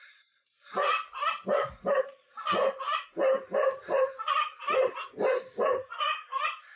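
A dog barking over and over, about two or three barks a second, after a pause of about a second near the start.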